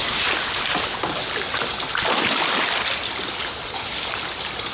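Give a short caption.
Shallow pond water splashing and sloshing as a koi is netted and worked into a fish bag.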